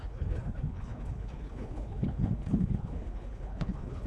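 Outdoor wind noise buffeting the microphone in an uneven low rumble, with indistinct voices of people around and a single sharp click near the end.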